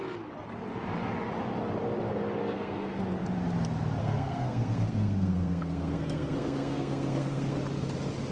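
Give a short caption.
Drift car engines revving up and down.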